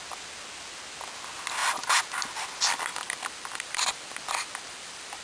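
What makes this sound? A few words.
clicks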